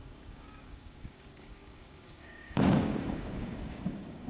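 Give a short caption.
5-inch golden crossette aerial shell.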